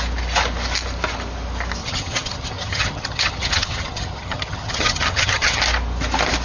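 Plastic piping bags crinkling and rustling as gloved hands handle the roll in a cardboard dispenser box, in many quick irregular crackles. A low steady hum runs underneath.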